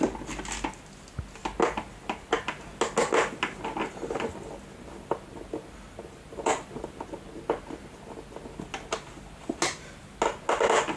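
Scattered clicks, taps and rattles of plastic parts as the steering housing of a Dyson DC37 vacuum cleaner is handled and worked loose by hand, with louder clusters of clicks about three seconds in and near the end.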